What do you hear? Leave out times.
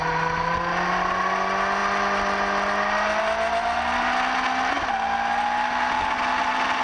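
Motorcycle engine running hard at track speed.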